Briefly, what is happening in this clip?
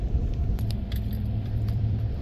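A car driving on a snow-covered road, heard from inside the cabin: a steady low rumble of engine and tyres, with a few light clicks and rattles.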